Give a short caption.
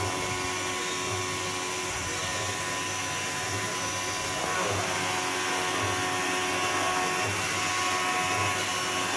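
CNC profile machining center's spindle milling an aluminium extrusion: a steady, high, drill-like whine of the cutter with the noise of the cut.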